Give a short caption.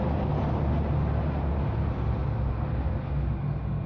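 A vehicle passing on the road.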